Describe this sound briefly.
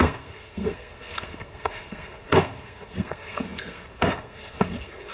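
Thin wooden rolling stick knocking against a wooden board as lavash dough is rolled out.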